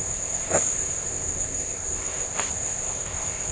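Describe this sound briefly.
Steady high-pitched trilling of insects in the garden.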